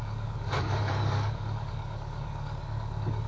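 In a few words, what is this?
boat engine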